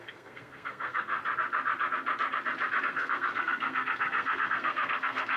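Steam-exhaust chuffing from the Loksound 5 sound decoder (Jamie Goodman sound file) in a Bachmann GWR 45XX Prairie tank model locomotive, played through a small sugarcube speaker under the chimney. It is faint at first, then about half a second in it grows into a fast, even chuff that holds steady as the engine runs at speed.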